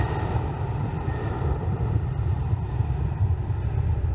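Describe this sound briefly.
Boeing 737-800's CFM56-7B turbofan engines at takeoff thrust during the takeoff roll.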